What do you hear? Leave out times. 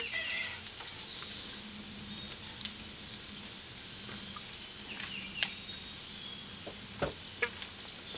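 Steady, high-pitched, unbroken drone of an insect chorus, like crickets. A few short sharp clicks stand out above it.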